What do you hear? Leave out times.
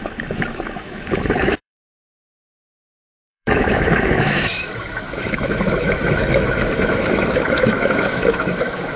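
Scuba diver's regulator breathing and exhaust bubbles, heard underwater, coming in repeated bursts over steady water noise.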